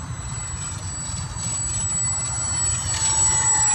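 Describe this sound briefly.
Model Tiger Moth biplane's motor and propeller whining faintly in flight.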